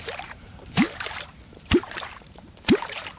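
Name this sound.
kwok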